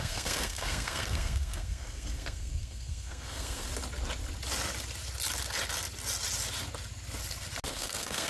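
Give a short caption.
Fresh fan palm leaves rustling and crinkling as they are handled and pulled into place, irregular.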